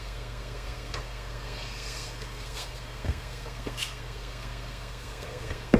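A riding mower's rear wheel being worked onto its axle by hand: scuffs and light knocks, then one sharp knock near the end, the loudest sound. A steady low hum runs underneath.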